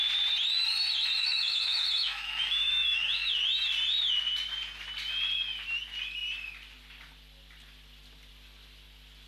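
Several members of a congregation whistling high, warbling trills that overlap, over a murmur of crowd noise; the whistles die away about seven seconds in, leaving only a low steady hum.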